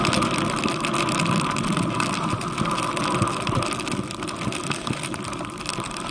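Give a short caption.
Skis sliding over snow with the rush of air past the skier, a steady hiss that grows louder as the skier picks up speed.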